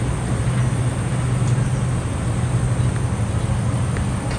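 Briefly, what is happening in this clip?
Steady low mechanical hum of workshop background noise, with a few faint ticks.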